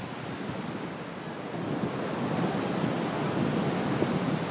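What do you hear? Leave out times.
Ocean surf washing steadily on the beach, with wind noise on the microphone.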